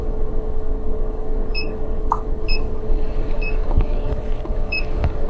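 Short high-pitched beeps, about one a second, from an MS5910 RCD loop tester's alarm. The beeping starts about one and a half seconds in and means the 10 mA type AC RCD did not trip within 300 ms during the test.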